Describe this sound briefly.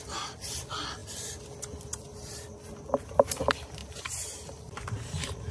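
Handling noises while a boiled pig's head is laid out and cut on banana leaves.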